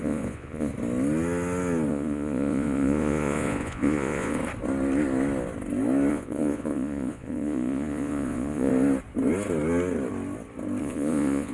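Enduro dirt bike engine close up, revving up and down again and again, its pitch rising and falling with each opening and closing of the throttle.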